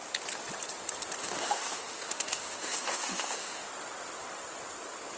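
Stream water running over a steady high buzz, with a run of sharp clicks and small splashes in the first three and a half seconds as a small hooked rainbow trout is brought in.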